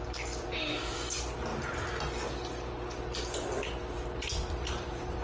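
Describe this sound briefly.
People eating with their hands at a table: wet chewing and lip-smacking with many small clicks.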